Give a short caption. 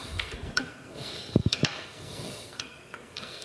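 Hand work on a brass steam whistle valve being reassembled.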